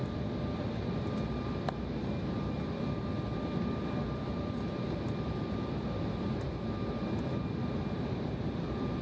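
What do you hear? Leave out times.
Jet airliner running steadily: an even rushing drone with a few steady high whine tones that neither rise nor fall.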